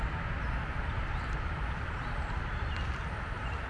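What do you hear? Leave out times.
Woodland ambience: a steady low rumble with an even hiss, and a few faint, brief high bird chirps.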